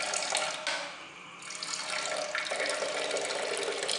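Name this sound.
pouring water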